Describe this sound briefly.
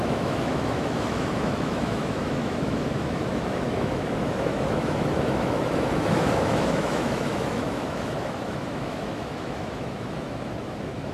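Ocean surf.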